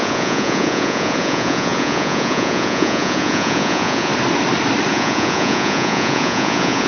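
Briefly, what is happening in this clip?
Steady rush of running water from a man-made stream flowing over rocks.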